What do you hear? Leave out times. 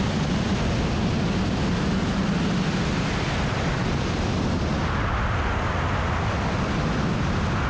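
Wind rushing over a GoPro microphone during wingsuit flight: a loud, steady roar of airflow.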